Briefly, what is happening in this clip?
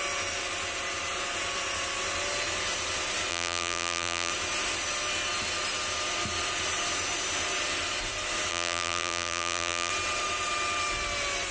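Jeweller's handheld rotary tool running steadily at high speed, its small bit cutting a pattern into a gold pendant; the motor's whine wavers slightly in pitch as the bit is pressed against the metal.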